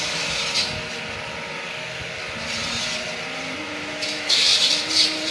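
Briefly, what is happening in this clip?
A small electric motor running steadily, its pitch wavering up and down.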